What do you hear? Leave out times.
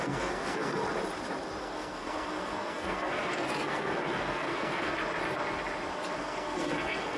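Caterpillar tracked excavator working among rocks and debris, its engine running steadily, with several sharp metallic clanks and knocks.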